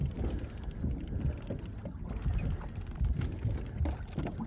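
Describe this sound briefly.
Two fishing reels being cranked steadily as the anglers reel in hooked walleye, their gears ticking and clicking, with scattered knocks and thumps on the boat.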